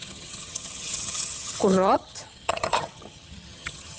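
Chopped celery and leeks sizzling as they sauté in hot olive oil in a pan. The frying hiss grows louder over the first two seconds, then falls away, and a few sharp clicks follow about three seconds in.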